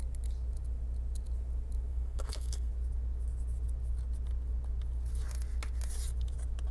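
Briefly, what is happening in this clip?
Light clicks, taps and a brief scrape from a small screwdriver and laptop parts being handled inside an open laptop, over a steady low hum.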